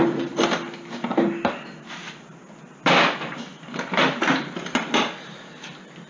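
A metal ammo-can toolbox and the tools in it being handled: a string of metal clanks and knocks, the loudest about three seconds in.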